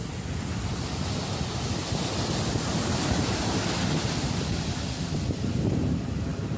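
Ocean surf breaking on the beach: a wave crashes and washes up the sand, its hiss building about half a second in and fading away a few seconds later. Wind rumbles on the microphone throughout.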